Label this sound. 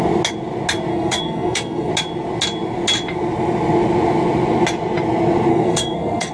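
hammer on anvil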